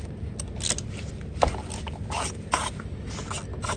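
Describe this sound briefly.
Hand ratchet with an extension and 8 mm socket clicking in short irregular runs as a sprocket cover bolt is backed out.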